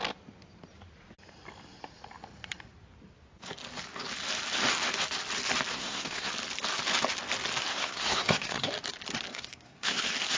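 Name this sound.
crinkling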